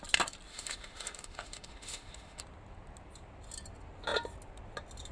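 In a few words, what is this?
shells in pan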